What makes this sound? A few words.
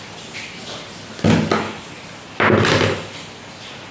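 cutting board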